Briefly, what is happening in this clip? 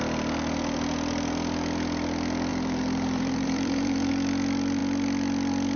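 Engine of a vehicle towing a sled, running steadily.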